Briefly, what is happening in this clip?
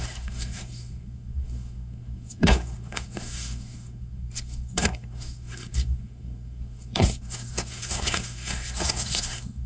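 Vinyl 45 rpm singles being handled one after another.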